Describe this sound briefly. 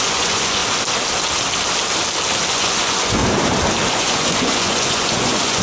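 A steady, even hiss throughout, with a few soft knocks from plastic cups and film being handled on a silicone mat.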